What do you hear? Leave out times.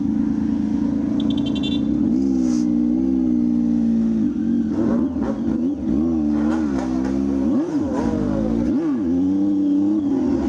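Motorcycle with a straight-pipe exhaust and no muffler running under way, its engine note rising and falling again and again as it accelerates and eases off.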